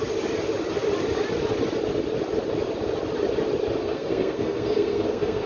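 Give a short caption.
Steady running noise of an Indian Railways passenger coach at speed, heard from its open doorway: an even rumble and rush from wheels and track.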